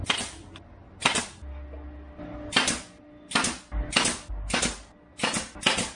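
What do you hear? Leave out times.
Pneumatic brad nailer firing nails into pine 1x2 boards, a series of sharp shots at irregular spacing.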